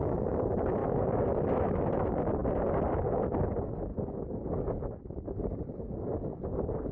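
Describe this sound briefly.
Wind blowing across the microphone in loud, uneven gusts.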